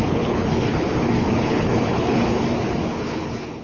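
Shinkansen bullet train rolling slowly along a station platform: a steady rumble of wheels and running gear with a faint hum, fading away near the end.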